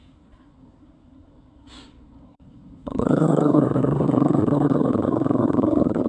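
Yorkshire terrier growling into a floor vent: one long, unbroken, steady growl that starts about three seconds in.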